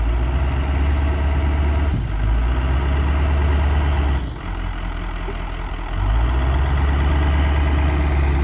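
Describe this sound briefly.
Ford pickup truck's engine revving in repeated bursts under load as the truck reverses and works through deep snow.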